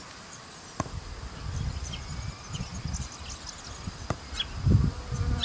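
An insect buzzing close by in an uneven, fluttering drone, with faint, short, high bird chirps scattered over it.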